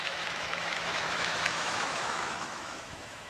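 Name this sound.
vehicle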